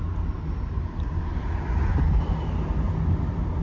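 A car's engine and tyres heard from inside the cabin while it drives: a steady low road rumble that swells a little about halfway through.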